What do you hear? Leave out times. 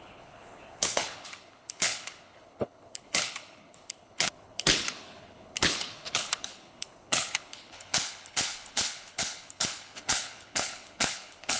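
Sharp cracks of target shooting with a BB pistol and a slingshot.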